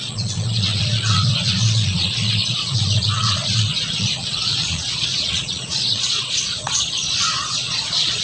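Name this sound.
rooster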